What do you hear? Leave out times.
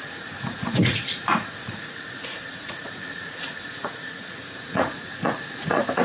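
Cucumbers being handled and pressed into a small jar: a string of short, irregular knocks and squeaks.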